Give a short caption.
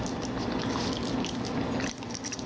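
A raccoon foraging close to the microphone: an irregular run of crunches, clicks and scrapes as it picks up and eats dry kibble, its claws tapping and scraping on the hard floor and its paw pushing at a bowl. Underneath is a steady low hum.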